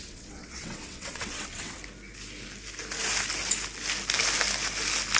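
Bubble wrap crinkling and rustling as it is handled around a glass pot, fuller from about three seconds in.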